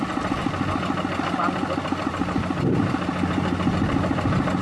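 Kubota ZT155 single-cylinder diesel idling with an even chug of about ten beats a second. There is one dull thud a little before the three-second mark.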